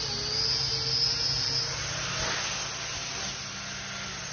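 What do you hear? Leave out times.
Small angle grinder with a sanding disc running continuously while sanding a pine slab, its whine dipping and recovering in pitch as it is pressed into and eased off the wood.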